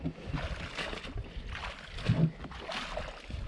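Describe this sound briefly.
Footsteps squelching and swishing through wet grass and shallow water, with irregular rustles and a few heavier splashy thuds.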